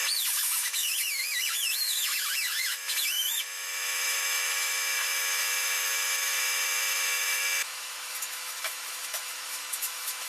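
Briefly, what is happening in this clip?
Handheld cut-off wheel slicing through the rusted steel bottom of a 1963 Chevy C10 door skin. It runs as a high whine in several long passes with short breaks, the pitch wavering into squeals as the disc bites.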